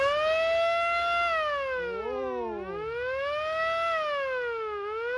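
Siren-type car horn sounding a wailing siren tone, its pitch sweeping up and falling back down about three times.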